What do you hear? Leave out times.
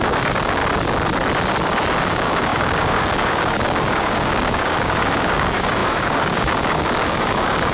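Cessna 172's piston engine and propeller running steadily in flight, a loud, even drone heard from inside the cabin.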